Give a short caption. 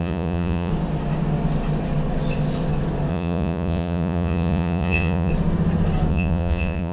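Heuliez GX 127 city bus running.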